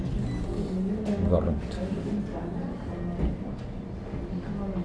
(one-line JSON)
{"title": "Gemünd, Schleiden, Deutschland - Stimmen und Geräusche in einem Cafe / Voices and sounds in a cafe", "date": "2014-02-22 16:30:00", "description": "Nach einer Wanderung über die Dreiborner Hochebene bei Kuchen und Kakao im Café in Gemünd.\nAfter a walk through the Dreiborner plateau with cake and cocoa in a café in Gemünd.", "latitude": "50.57", "longitude": "6.50", "timezone": "Europe/Berlin"}